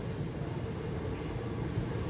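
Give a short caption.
Indian Railways passenger coaches rolling past.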